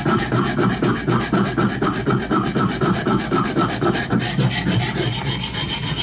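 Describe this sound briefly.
Steel knife blade being ground on a 400-grit super vitrified diamond water stone.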